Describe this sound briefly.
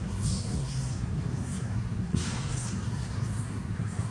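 Steady low engine rumble, like a vehicle running close by.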